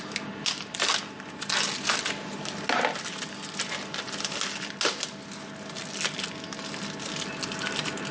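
Irregular sharp metallic clicks and scrapes from brake parts being handled and fitted on a brake caliper carrier held in a bench vice.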